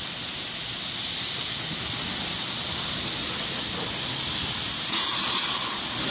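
Heavy rain driven by strong wind gusts, a dense, steady hiss. A brief louder rush with a few sharp clicks comes a little past four and a half seconds in.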